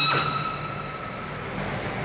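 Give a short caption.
Pneumatic air drill back-drilling rivet holes through an aircraft skin panel in several short runs.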